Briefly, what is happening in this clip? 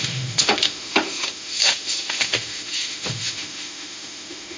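Gloved hands working a long bar on the crankshaft pulley bolt as it is angle-tightened: scattered light clicks and rustles.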